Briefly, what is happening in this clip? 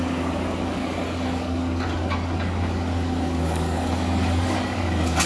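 Hitachi EX200 excavator's diesel engine running steadily under working load.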